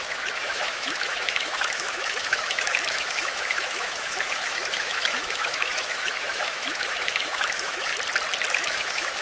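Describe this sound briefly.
Steady trickling, bubbling water: a continuous fine crackle of small drops and bubbles at an even level, with no change.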